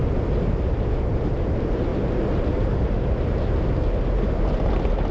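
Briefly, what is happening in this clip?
Car driving at a steady speed.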